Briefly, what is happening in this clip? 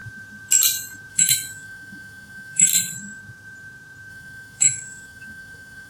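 Computer mouse clicking.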